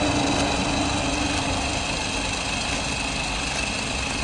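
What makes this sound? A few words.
electric motor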